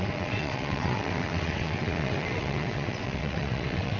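Steady low rumble of running vehicle engines.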